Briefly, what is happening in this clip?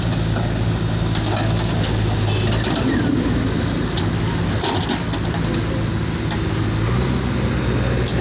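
Diesel engines of a JCB 3DX backhoe loader and an Eicher 480 tractor running steadily, with scattered knocks and clatter of soil and metal.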